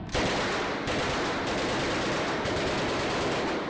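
Rapid rifle fire: shots follow so fast that they run together into a loud, continuous crackle, starting a moment in.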